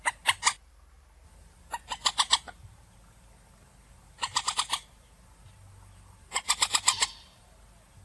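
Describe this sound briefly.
Common moorhen calls, as played from a trapping lure recording.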